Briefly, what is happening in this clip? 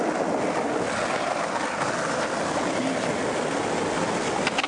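Skateboard wheels rolling over asphalt, a steady rolling noise from a group of skaters cruising, with a few sharp clacks breaking in.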